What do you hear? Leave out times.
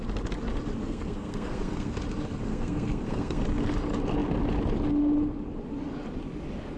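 Mountain bike rolling down a wet dirt singletrack: tyre noise and the bike rattling over the bumps, with a low rumble and a hum that swell and fade with speed.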